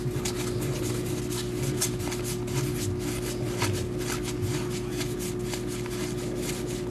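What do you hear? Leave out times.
Baseball cards being flicked through by hand, sliding off one stack onto another in a run of quick papery clicks.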